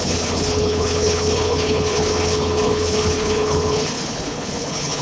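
An electric motor runs with a low hum and a steady whine, then cuts off abruptly about three and a half seconds in.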